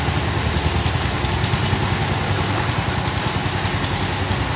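A motor vehicle's engine running steadily, a low even hum with road or wind noise over it.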